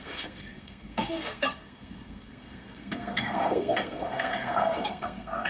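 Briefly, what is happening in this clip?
Metal kitchen utensils clinking and knocking on steel dishes in a few separate taps.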